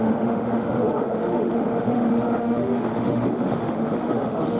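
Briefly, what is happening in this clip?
Kyōtei racing boats' two-stroke outboard engines running on the water, mixed with a steady hubbub of crowd voices.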